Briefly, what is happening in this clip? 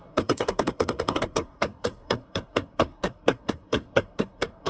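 Two sticks drumming on a plastic flying disc used as a makeshift drum: a few single taps.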